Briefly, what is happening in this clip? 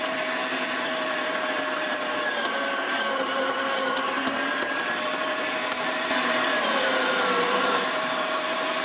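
TS110 electric meat grinder's motor running steadily as raw meat is fed through it, a constant whine that sags slightly in pitch a few times as meat is pushed into the auger.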